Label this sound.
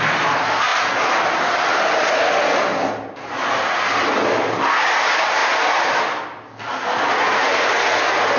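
putty knife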